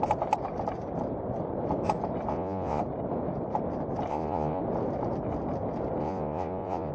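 Mountain bike rattling and clattering down a rocky trail: many irregular sharp clicks and knocks from the bike jolting over stones, over a steady rumble of tyres and wind.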